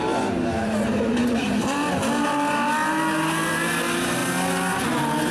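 BMW E30 rally car's engine revving hard as it accelerates past at racing speed. The pitch climbs and drops with throttle and gear changes, with a short dip about two seconds in.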